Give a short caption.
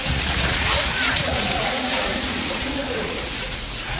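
Cyclo-cross bike tyres running through loose sand as riders pass close by, under faint background voices.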